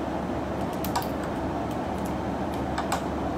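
Light, sparse clicks of a Metal Build Gundam action figure's stiff joints and parts being worked by hand, a handful of single clicks with two close together near the end, over low room noise.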